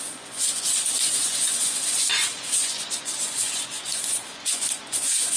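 Rustling and crinkling of a white packaging wrap and cardboard box parts being handled, in a series of short separate rustles. The loudest come about halfway through and near the end.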